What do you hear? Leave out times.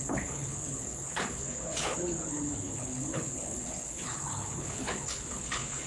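Steady high-pitched chirring of crickets, with scattered short smacks and clicks of someone eating soup.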